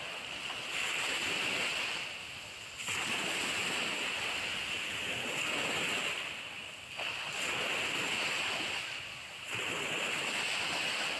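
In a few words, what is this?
ocean waves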